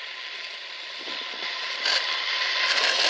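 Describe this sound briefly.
Drift trike rolling downhill on asphalt, its hard rear wheels scraping and sliding across the road surface, growing louder as it nears and passes close by.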